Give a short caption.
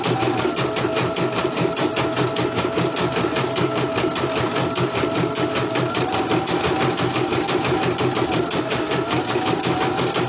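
CNY portable embroidery machine stitching at speed.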